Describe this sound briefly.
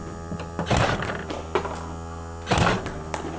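Table-tennis practice against a ball robot: sharp clicks of plastic table-tennis balls off the bat and bouncing on the table.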